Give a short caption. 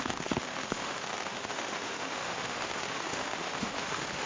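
Steady rain pattering on the forest and trail, an even hiss of drops.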